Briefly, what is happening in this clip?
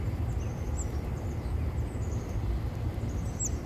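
Outdoor yard ambience of small birds giving short, high chirps scattered throughout, over a steady low rumble.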